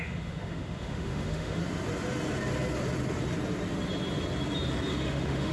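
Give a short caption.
JCB backhoe loader's diesel engine running steadily as the machine drives across wet ground with a loaded front bucket.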